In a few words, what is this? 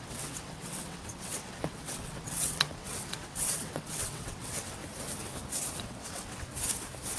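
footsteps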